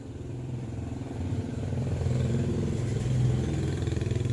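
A motor vehicle engine running steadily. It grows louder over the first two seconds, then holds.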